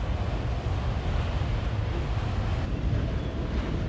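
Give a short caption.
Freight train of autorack cars rolling past with a steady low rumble, mixed with wind buffeting the microphone.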